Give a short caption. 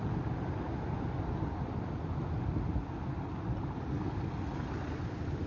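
Street traffic dominated by city bus engines.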